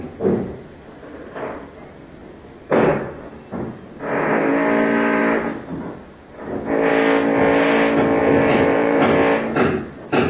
Sound effects > Other mechanisms, engines, machines
Three neighboring apartments decided to remodel simultaneously, and far from being angry, I decided to record a few minutes of the torture and share it with all of you, sonic nerds of the world. Perhaps the annoyance that will accompany me for a month will be useful to someone who needs this for a project. The package includes three zones: the hammering zone, the drilling zone, and an intermediate zone where both fight equally to drive the other neighbors crazy. Enjoy the horror.